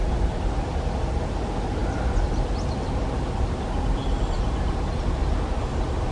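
Distant Wheeling & Lake Erie freight train rolling past, a steady low rumble of the passing cars, with a few faint bird chirps over it.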